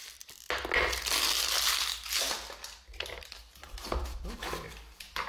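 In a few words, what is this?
plastic wrapper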